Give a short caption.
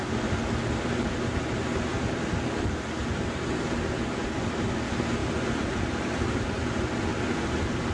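1990s Galaxy box fan running, its metal-frame motor driving the blade and pushing a steady, loud rush of air over a low motor hum.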